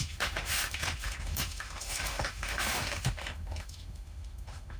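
Soft, irregular rustling and small clicks of hands handling raw bacon and mini sausages as the bacon is wrapped around them, busier in the first three seconds and thinning out after.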